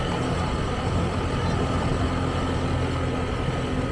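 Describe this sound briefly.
Steady engine and road noise of a vehicle being driven: a constant low engine hum under a roadway rush.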